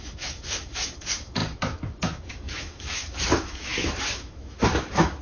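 Paintbrush strokes: a run of short scratchy brushing swishes, two or three a second, starting about half a second in and stopping just before the end.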